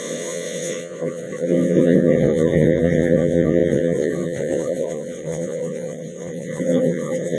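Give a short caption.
Underwater sound of a scuba diver breathing through a regulator, heard through the camera housing.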